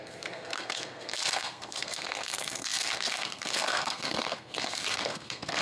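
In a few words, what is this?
foil wrapper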